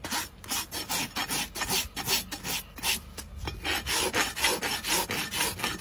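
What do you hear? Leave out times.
Farrier's rasp filing a horse's hoof wall in a steady run of repeated scraping strokes.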